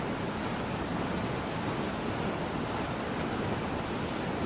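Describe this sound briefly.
Mountain stream with a small waterfall pouring over boulders: a steady, unbroken rush of water.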